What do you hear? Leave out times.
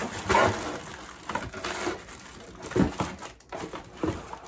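Cardboard boxes and packaging being handled: rustling, crinkling and scattered knocks.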